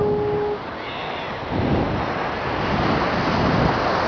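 Wind rushing over the microphone of a kite-borne camera, a steady noise that grows louder about one and a half seconds in. A single steady tone sounds for about a second at the start.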